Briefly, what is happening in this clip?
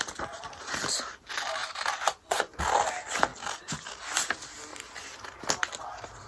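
Scissors cutting out a piece of paper.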